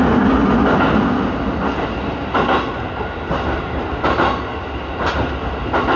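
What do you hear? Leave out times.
Ome Line electric train running, heard from its front car.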